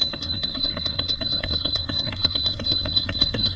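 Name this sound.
appliance beeper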